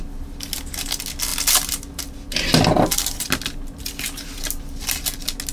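Foil trading-card pack wrappers being handled and torn open with gloved hands: a run of quick crinkling, rustling ticks, with one heavier knock about three seconds in.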